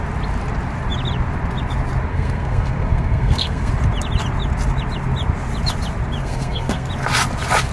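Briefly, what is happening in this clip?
Mother hen clucking now and then among her six-day-old chicks, which peep in short, high cheeps throughout.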